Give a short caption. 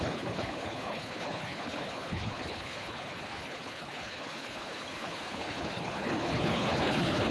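Sea surf.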